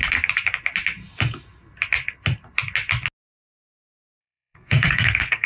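Typing on a computer keyboard: quick runs of keystrokes, then a pause of about a second and a half past the middle before the typing resumes.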